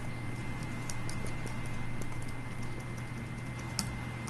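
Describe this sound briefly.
Computer keyboard typing: slow, uneven single keystrokes, over a steady low hum.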